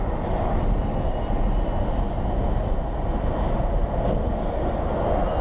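Steady road and tyre noise inside a car cabin at dual-carriageway speed, with a container lorry running alongside.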